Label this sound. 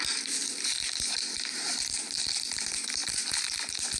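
crackling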